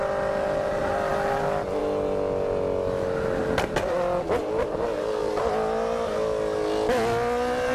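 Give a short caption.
Sport motorcycle engine running hard at highway speed, with wind rushing past.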